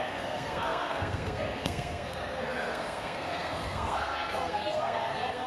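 Players and spectators shouting and talking over each other in a gymnasium, with rubber dodgeballs bouncing and thudding on the hardwood floor and one sharp smack a little over one and a half seconds in.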